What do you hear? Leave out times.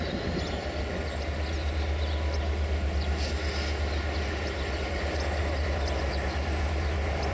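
Diesel engine of a CFR Class 65 EGM diesel-electric locomotive running with a steady low drone as it slowly approaches hauling a passenger train.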